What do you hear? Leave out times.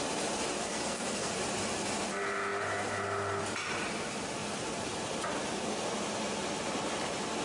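Automatic spiral paper tube winding machine running with a steady mechanical noise as it forms a continuous paper core.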